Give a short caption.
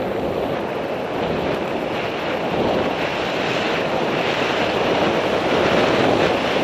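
Rushing water of a rocky mountain river.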